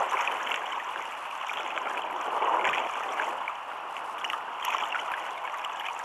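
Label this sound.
waves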